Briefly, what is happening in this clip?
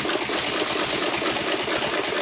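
1937 Stover single-cylinder hit-and-miss stationary engine running with a steady, rapid beat of firing strokes, picking up slightly in loudness. It fires on every cycle at full speed instead of coasting between firings: a worn piece on the governor linkage doesn't catch and hold the exhaust valve open.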